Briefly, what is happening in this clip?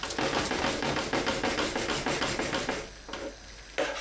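Chicken frying in butter in a wide, flat steel karahi, sizzling steadily, while a spatula scrapes and clinks against the pan as it is stirred.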